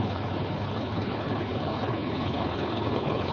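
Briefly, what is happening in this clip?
Single-cylinder 250 cc Yamaha trail motorcycle engine running under a rider on a rough dirt track.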